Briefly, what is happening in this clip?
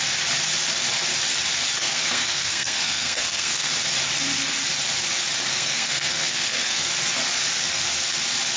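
Potato strips frying in oil in a nonstick pan, a steady sizzling hiss.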